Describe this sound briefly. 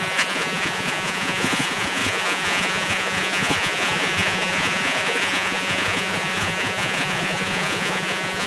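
Steady rush of river water along a moving vessel's hull, with the low, even drone of the tugboat's diesel engine underneath.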